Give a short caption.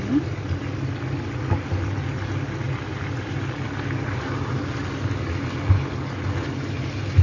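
Chicken in tomato sauce simmering in a nonstick frying pan while it is stirred with a silicone spatula, a steady bubbling hiss.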